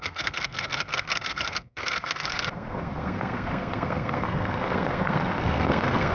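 Rapid typewriter key clicks for about three seconds, then a steady hiss of car tyres rolling over a gravel road that slowly grows louder as the car approaches.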